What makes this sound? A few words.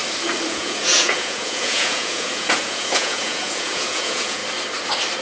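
handling noise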